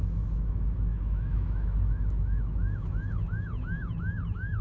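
Ambulance siren sounding a rising-and-falling wail about three times a second. It starts about a second in and grows louder as it approaches, heard from inside a car over the steady rumble of the car's engine and road noise.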